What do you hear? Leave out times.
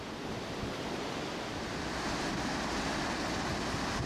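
Rushing river rapids, a steady wash of whitewater noise mixed with wind on the microphone.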